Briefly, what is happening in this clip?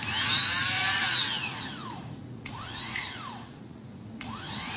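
The motor of a Fakir electric hand blender, opened up on the bench, is switched on and off several times. Each time it rises in pitch as it spins up and winds down when released: three longer runs.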